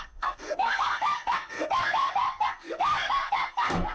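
A shrill, screaming, laugh-like voice in a rapid series of short rising-then-falling cries, about four a second, dying away near the end.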